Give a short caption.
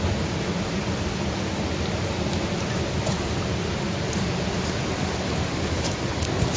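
Steady rush of a shallow river, with water washing in and off a gold pan as it is dipped and tipped in the stream during the final wash-down of a pan of gravel and black sand, and a few faint light ticks.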